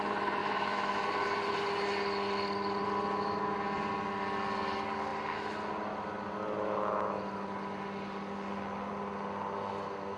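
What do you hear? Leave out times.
Mosquito ultralight helicopter running.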